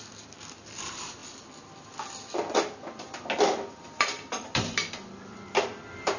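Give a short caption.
Whole spices (cloves, black pepper, cinnamon, black cardamom) sizzling in hot ghee in an aluminium pressure cooker, with a faint hiss and several scattered sharp crackles.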